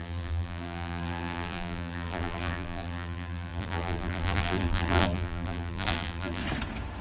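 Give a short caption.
Automated side-loader garbage truck emptying a wheeled recycling cart: the diesel engine runs steadily while the hydraulic arm lifts and tips the cart, and the cart bangs against the hopper many times as it is shaken out.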